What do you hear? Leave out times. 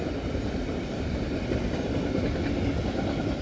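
Freight train of covered sliding-wall wagons rolling past close by: a steady rumble of wheels on rail, broken by a running series of sharp clicks as the wheels cross rail joints.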